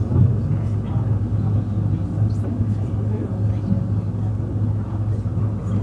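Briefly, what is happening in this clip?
Room tone: a steady low hum with faint background voices and a few small knocks and ticks.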